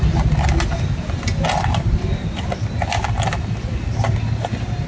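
Rubik's cube being turned by hand: faint plastic clicks and clacks in short, irregular clusters.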